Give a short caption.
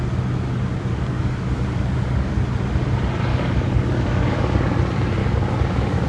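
Boat engines running on the river.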